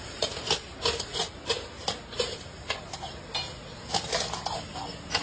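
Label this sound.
ladle and wok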